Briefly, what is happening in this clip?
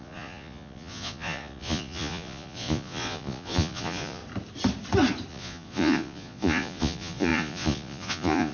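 Gloved punches landing on a heavy punching bag wrapped in duct tape, each with a sharp exhaled breath.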